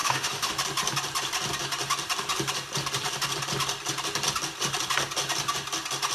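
Homemade applause machine running fast: its DC motor runs steadily while two hollow plastic hands on spring-loaded kitchen-tong arms slap together in a rapid, continuous clatter.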